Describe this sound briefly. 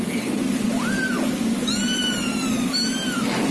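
Young Scottish fold and Scottish straight kittens mewing.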